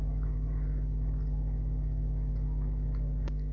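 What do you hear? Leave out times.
A steady low hum.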